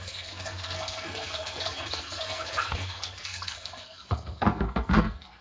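Water from a jet pump pouring steadily into a plastic household water tank, filling it. A few loud knocks come near the end as the tank's plastic lid is handled.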